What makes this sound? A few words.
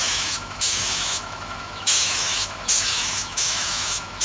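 spray gun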